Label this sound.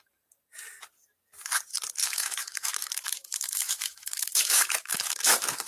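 card pack wrapper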